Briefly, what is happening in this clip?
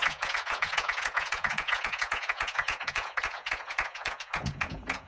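Audience applauding, many hands clapping at once.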